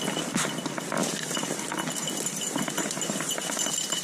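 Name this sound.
brush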